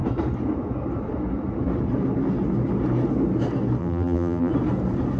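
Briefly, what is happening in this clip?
JR Yokohama Line E233-series electric train running at speed, heard inside the driver's cab: a steady hum of motors and wheels on rail.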